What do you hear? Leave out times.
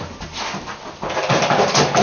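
Rhodesian Ridgeback eating dry kibble from a stainless steel bowl.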